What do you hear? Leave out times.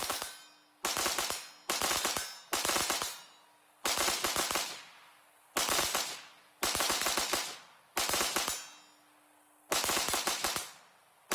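AR-15 rifle with an 18-inch .223 Wylde match upper firing rapidly, in about eleven quick strings of shots with short pauses between. The rifle cycles through them without a jam or feed failure.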